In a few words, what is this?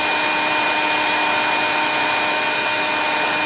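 heat gun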